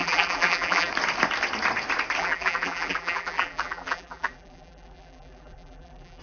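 Audience applauding, dying away about four seconds in, followed by quiet room tone.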